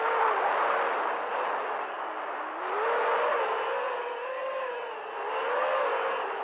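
FPV racing quadcopter's motors and propellers whining, the pitch rising and falling with the throttle, over a steady rush of prop wash and wind, heard from the camera on board the quad.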